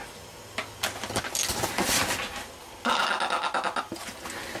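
Rustling handling noise, then about three seconds in a man's short, rapid pulsing laugh lasting about a second.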